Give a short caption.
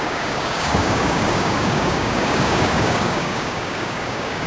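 Surf washing onto a beach.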